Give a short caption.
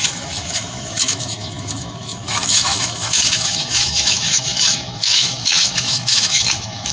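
Stiff-bristled brush sweeping or scrubbing a tiled floor, in short, irregular scraping strokes over a faint steady hum.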